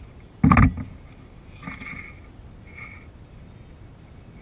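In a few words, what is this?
hand tools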